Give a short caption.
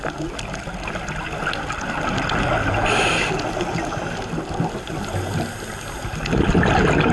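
Scuba diver's breathing heard underwater.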